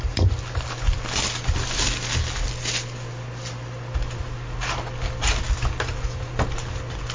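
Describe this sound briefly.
Hands tearing open and handling a sealed box of Bowman Draft baseball cards, with crinkling and tearing wrapper, cardboard flaps and card packs, and scattered sharp clicks and taps.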